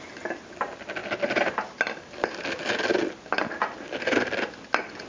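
Wooden sauerkraut tamper mashing shredded red cabbage down into a glass clamp-top jar: repeated irregular mashing strokes with sharp knocks between them. The mashing presses brine out of the cabbage.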